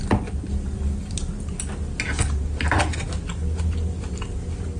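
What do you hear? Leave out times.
A person chewing fried potatoes and fresh vegetable salad close to the microphone: wet mouth clicks and soft crunches throughout.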